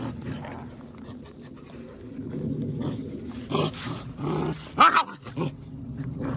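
Belgian Malinois puppies growling continuously as they chew and tug at a raw beef rib, with two short, louder outbursts in the middle, the loudest about four and a half seconds in.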